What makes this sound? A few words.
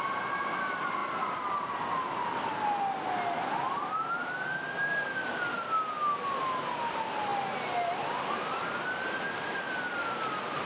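siren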